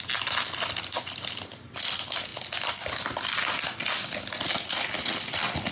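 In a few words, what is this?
card pack wrapper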